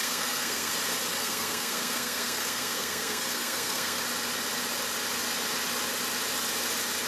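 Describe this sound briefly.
Engine and threshing machinery of a four-row ER470 combine harvester running steadily at a distance.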